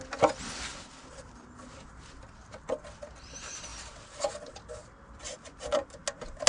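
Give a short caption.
Scattered clicks, knocks and rubbing of hands and tools working around a car engine's lower timing belt cover, with no steady rhythm.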